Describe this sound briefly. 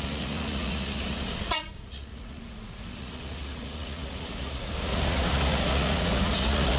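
Heavy truck engines running under load on a steep hairpin climb, a loud low drone.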